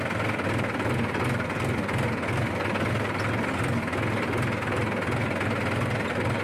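Mahindra tractor's diesel engine running steadily as the tractor drives across a field, heard close from the driver's seat, with a regular low throb about three times a second.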